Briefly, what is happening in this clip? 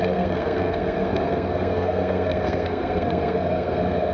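Mini bike's small gasoline engine running steadily under way.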